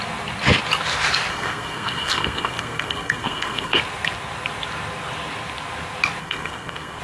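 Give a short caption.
Close-up eating sounds: chewing chicken and soft egg noodles, with irregular short wet mouth clicks.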